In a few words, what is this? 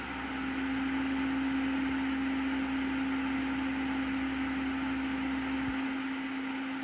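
centrifuge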